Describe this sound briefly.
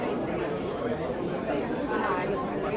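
Many people talking at once in overlapping conversations, a steady babble of voices with no single speaker standing out.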